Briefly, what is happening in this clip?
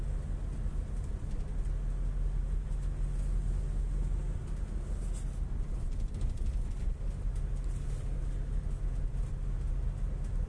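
Interior sound of a GAZ-A68R52 City minibus driving: the steady rumble of engine and road.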